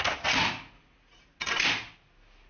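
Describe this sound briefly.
Bandsaw running and cutting a thin metal sheet: a steady motor hum under a loud hiss of the blade through the metal.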